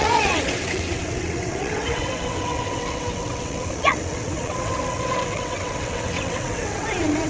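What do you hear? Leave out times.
Radio-controlled model speedboat running fast across a pond, its motor a steady high whine that dips and rises in pitch as it turns.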